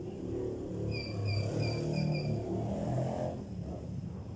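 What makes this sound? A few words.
vehicle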